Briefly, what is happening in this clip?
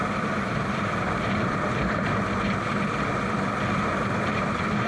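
Single-cylinder Royal Enfield motorcycle cruising steadily along a lane, its engine note and road noise heard low through a helmet-mounted camera.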